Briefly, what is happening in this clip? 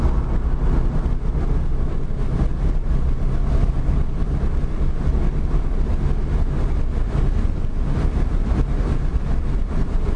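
Subaru WRX's turbocharged flat-four engine running hard at track speed, heard inside the cabin over road and wind noise.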